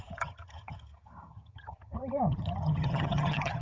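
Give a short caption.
Scuba regulator breathing underwater.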